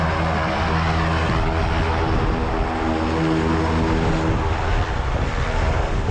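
Single-engine propeller jump plane running on the ground, its engine and propeller giving a loud, steady, even-pitched drone that grows rougher near the end.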